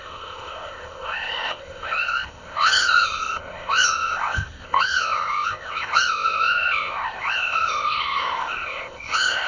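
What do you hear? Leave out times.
A litter of newborn puppies crying and squealing, several at once.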